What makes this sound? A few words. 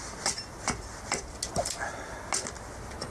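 axe chopping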